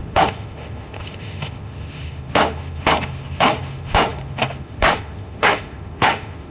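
Metal rod striking repeatedly: a run of sharp knocks, two near the start, then after a gap of about two seconds roughly two a second to the end.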